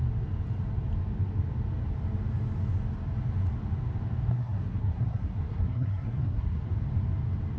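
Steady low rumble of background noise.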